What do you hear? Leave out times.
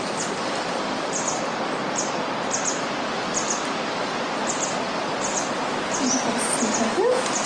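A small bird chirping over a steady background hiss.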